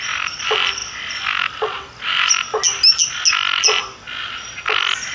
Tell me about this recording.
Recorded by an ORTF setup (Schoeps CCM4x2) on a Sound Devices Mixpre6, GPS: -22.392431, -44.553263, Sound Ref: BR-190812-07, Recorded during the Interativos 2019 organized by Silo